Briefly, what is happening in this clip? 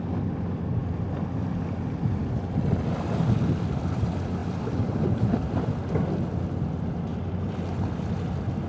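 Wind buffeting the microphone over the steady low rumble of a small general cargo ship moving slowly close by, with water sounds.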